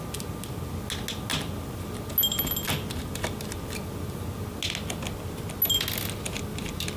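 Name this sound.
screwdriver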